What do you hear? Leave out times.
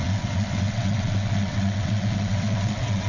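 LS-swapped 6.0-litre V8 with a TVS1900 supercharger and a stage 2 blower cam, idling steadily in a short school bus.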